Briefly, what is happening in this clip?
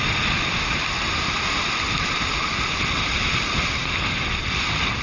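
Heavy storm surf breaking and churning over a rock jetty, with wind rumbling on the microphone; a steady, unbroken wash of water and wind noise.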